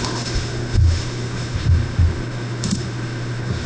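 A few low thumps and faint light clicks of handling at a computer desk, over a steady low electrical hum.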